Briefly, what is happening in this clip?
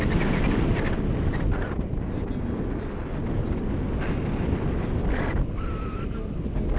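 Wind rushing over the camera's microphone in flight on a tandem paraglider: a loud, low, rough rumble that swells and eases in gusts.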